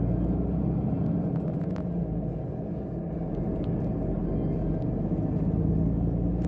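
Inside a bus passenger cabin: steady low rumble of the bus running, with a few faint clicks or rattles, the clearest a little under two seconds in.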